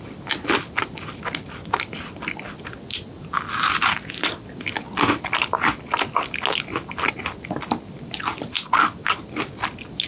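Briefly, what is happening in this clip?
Close-miked chewing and crunching of chocolate cake and Ferrero Rocher chocolates: a steady run of small crisp clicks.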